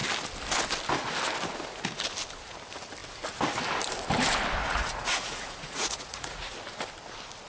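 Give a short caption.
Footsteps on gravel and scattered clicks and knocks of rifles and gear being handled as shooters take their positions, with indistinct voices in the background.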